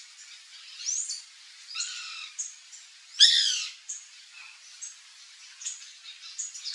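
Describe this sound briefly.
White woodpeckers calling.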